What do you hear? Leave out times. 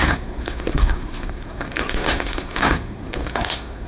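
Slime being pressed and kneaded by hand with a crumbly white chunk mixed in, giving irregular crunchy crackles and tearing sounds in clusters.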